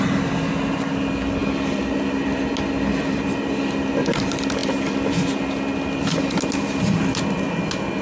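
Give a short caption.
Cut sign vinyl being weeded by hand off its backing sheet: scattered crackles and sharp clicks as the film peels away.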